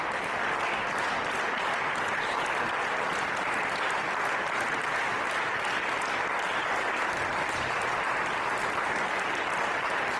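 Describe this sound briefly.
Large concert audience applauding: dense, steady clapping throughout.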